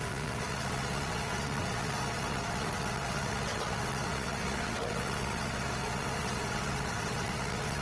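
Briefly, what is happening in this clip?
Wood-Mizer LT35 sawmill engine running steadily.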